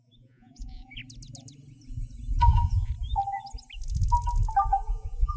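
Birds chirping and trilling. From about two and a half seconds in, the hollow wooden notes of a bamboo wind chime's tubes knocking together join them, over a low rumble.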